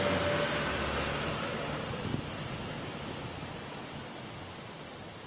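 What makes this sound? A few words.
fire engine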